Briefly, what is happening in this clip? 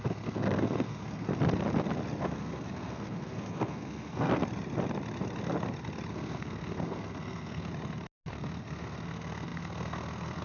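P-51 Mustang's Packard Merlin V12 engine running at low power with the propeller turning as the fighter taxis and turns.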